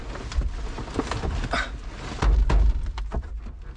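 Steel glove box lid in a 1971 Ford F600's dashboard being tugged and knocked by hand: a string of clicks and metal thunks, the two loudest about two and a half seconds in, close together.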